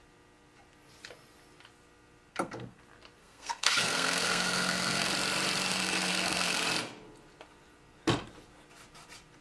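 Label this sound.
cordless drill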